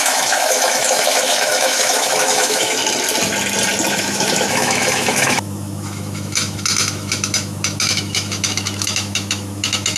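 Tap water running into a steel saucepan, cutting off about five seconds in. After that a steady low hum remains, with a quick run of light clicks and scrapes as chopped vegetables are tipped from a steel plate into the pan.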